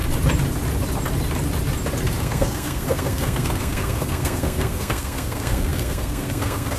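Steady rain falling, with a fine patter of drops, easing a little in the first second. A low bird call sounds faintly a couple of times behind it.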